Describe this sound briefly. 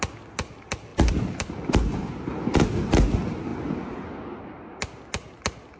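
A 365-shot firework cake firing.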